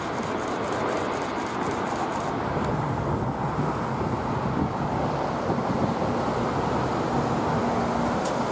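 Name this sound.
jet airliner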